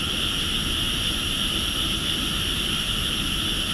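A dense night chorus of frogs calling from rice paddies, merged into one steady, high-pitched drone with no single call standing out.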